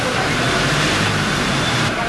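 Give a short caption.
Toyota Innova SUV running as it drives off, with steady vehicle noise and background voices.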